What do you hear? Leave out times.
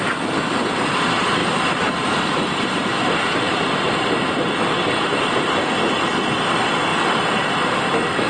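Freight train carrying the Shiki 611 heavy-duty transformer car passing over a level crossing. The wheels rumble on the rails, building to loudest mid-way.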